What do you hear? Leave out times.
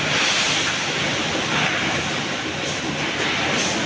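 Steel rolling mill noise.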